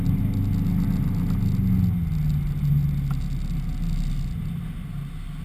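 Speedboat engine running at speed under tow, then throttled back about one and a half seconds in: its low drone drops in pitch and grows gradually quieter as the boat slows.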